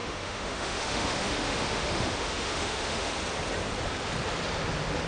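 Small waves washing onto a sandy beach: a steady hiss of surf, a little louder from about half a second in.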